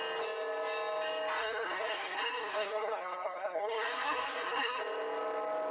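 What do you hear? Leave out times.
Church bells of the Church of the Holy Sepulchre ringing a continuous peal: several bells struck in quick succession, their tones ringing on and overlapping.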